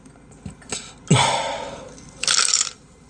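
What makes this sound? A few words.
ice in glass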